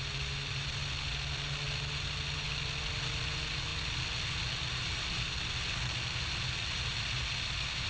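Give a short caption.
Supercharged Lotus Elise 111R's 1.8-litre four-cylinder engine, heard through heavy wind noise on an externally mounted camera as the car drives at speed.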